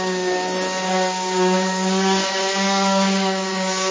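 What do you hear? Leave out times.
Random orbital sander running steadily with its abrasive disc on a gelcoat GRP panel: a steady hum with a rasping hiss from the disc on the surface.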